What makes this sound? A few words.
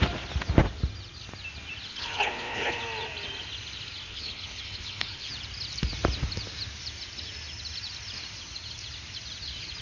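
animal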